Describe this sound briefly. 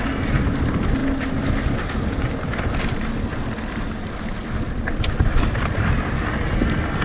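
Wind buffeting a helmet-mounted action camera's microphone during an electric mountain-bike ride, over the rumble of tyres on a dirt trail, with scattered knocks from the bike jolting over the ground.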